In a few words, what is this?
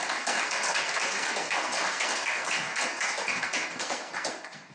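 applause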